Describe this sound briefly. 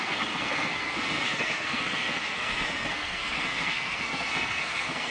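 A freight train of container flat wagons, mostly empty, rolls past: a steady clatter and rumble of wheels on the rails.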